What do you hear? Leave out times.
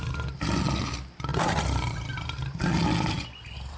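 Lion roaring.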